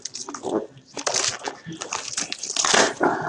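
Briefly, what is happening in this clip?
Trading card pack packaging handled and opened by hand: irregular bursts of rustling and crinkling from the wrapper and the small cardboard pack box.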